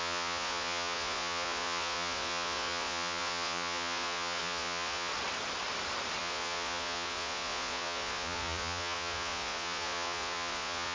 Sound effects > Natural elements and explosions
Rain in the VietNam
raindrops, weather